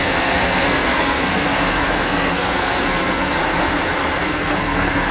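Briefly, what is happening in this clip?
Running noise of a moving passenger train heard inside its last carriage: a steady rumble and hiss from the wheels on the rails.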